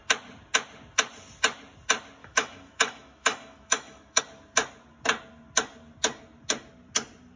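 Hammer beating on the steel of a truck's leaf-spring U-bolt, a steady rhythm of about two blows a second, each ringing briefly, to knock loose the rusted-on U-bolt.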